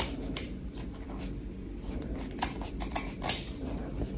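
Dull scissors snipping through the ends of a burlap-and-white fabric ribbon, a series of faint, irregular snips.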